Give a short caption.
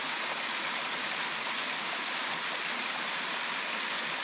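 Steady rush of water from a 65-foot waterfall spilling down a layered rock face, running below full flow.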